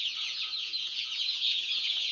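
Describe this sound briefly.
A large flock of 19-day-old joper (ayam kampung super) chicks peeping continuously, many high calls overlapping into one dense chorus.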